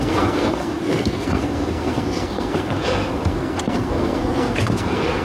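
Scattered light plastic clicks and scrapes as a cabin air filter is worked into its tight housing behind the glovebox by hand, over a steady low hum.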